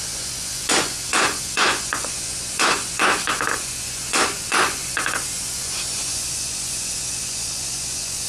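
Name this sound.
blacksmith hammer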